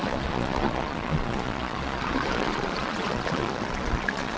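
Steady rush of wind on the microphone mixed with small waves washing over shallow rocks.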